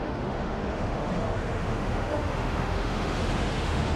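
Road traffic passing close by: a steady rush of tyre and engine noise that grows louder toward the end as cars approach and drive past.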